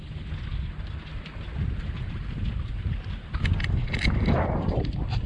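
Wind buffeting the microphone aboard a small sailboat under sail, a steady low rumble that grows louder over the last couple of seconds, with a few short knocks or splashes near the end.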